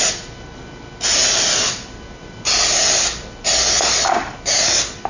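Aerosol cooking-oil spray hissing in about five short bursts, roughly a second apart, as a cake pan is greased. A few light clicks and scrapes come in the second half.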